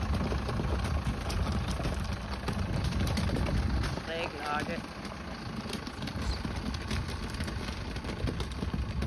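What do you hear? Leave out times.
Mercedes Vario 818 truck crawling over a stony riverbed: its diesel engine runs while the stones crack and pop under the tyres.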